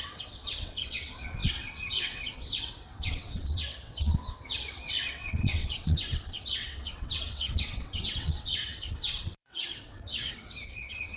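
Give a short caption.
Wild birds chirping continuously.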